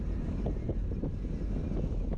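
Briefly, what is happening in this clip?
Toyota FJ Cruiser driving over a snowy trail: a loud, steady low rumble of engine and tyres.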